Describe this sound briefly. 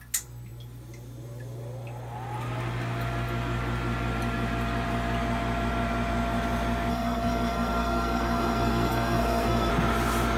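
Gibson/Nordyne gas furnace powering up.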